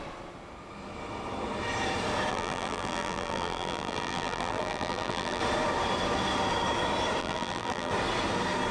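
Suburban electric train passing at speed: a steady rumble of wheels on the rails with several steady high tones above it, building up about half a second in and holding until near the end.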